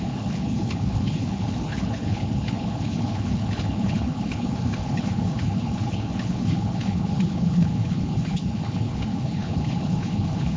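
Metal spatula scraping and clinking against a large steel wok as white rice is stir-fried, in short irregular clicks over a steady low rumble.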